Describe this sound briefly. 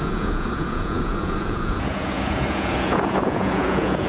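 Bajaj Pulsar 150's single-cylinder engine running at highway speed under steady wind rush on the microphone.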